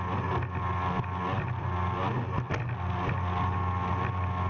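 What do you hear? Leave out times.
Racing powerboat engine running hard, heard from on board at speed.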